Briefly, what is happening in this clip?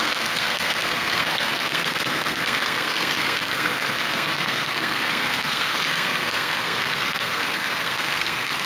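Model steam locomotive and freight train rolling along the track.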